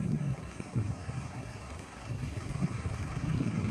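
Low, uneven rumble of wind buffeting the microphone while moving along a road.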